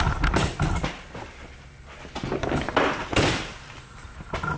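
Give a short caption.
A series of knocks and clatters in two bunches.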